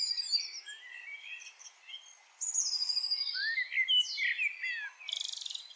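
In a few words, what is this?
songbird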